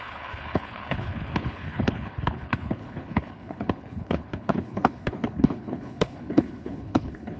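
Fireworks going off: an irregular string of sharp bangs and crackles over a low rumble of bursts, the bangs coming closer together and louder in the second half.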